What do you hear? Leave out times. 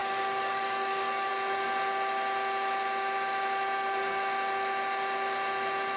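K.O. Lee 6×18 hydraulic surface grinder running with its spindle turning and the hydraulics on, giving a steady whine made of several fixed tones that holds even throughout. It runs smoothly and sounds great.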